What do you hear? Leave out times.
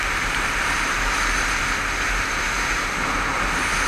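Steady wind rush and road noise on a Honda CBF500 motorcycle riding at speed, with the bike's parallel-twin engine running underneath.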